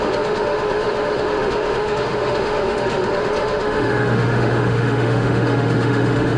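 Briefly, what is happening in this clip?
Metal lathe running with a four-jaw chuck spinning a square bar, a steady hum from the motor and gearing.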